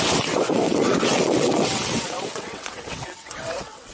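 Snowboard carving through deep powder snow: a spraying hiss of snow with wind on the microphone, loudest in the first two seconds and then fading.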